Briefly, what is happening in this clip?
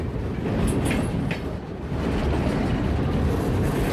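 Freight train cars rolling past close by: a steady rumble of steel wheels on rail, with many short clanks and clicks from wheels and couplers.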